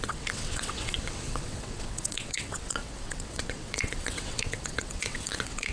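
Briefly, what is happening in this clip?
Close-miked hair being combed and handled, a dense, irregular run of small crackles and scratches with a few louder ones.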